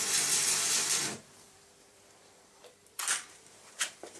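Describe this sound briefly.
Electric arc welding on a steel bar.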